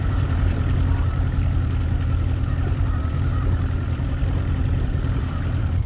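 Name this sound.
outboard motor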